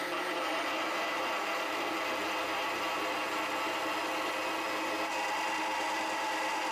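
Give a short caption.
Countertop electric blender running continuously, pureeing plums with water into juice.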